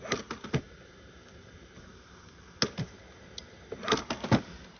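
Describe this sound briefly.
Four-legged robot dog walking.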